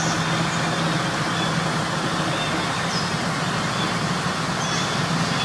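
Outdoor background ambience: a steady low hum with a few faint, short, high chirps scattered through it.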